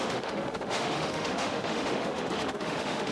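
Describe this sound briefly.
Wind blowing across the microphone.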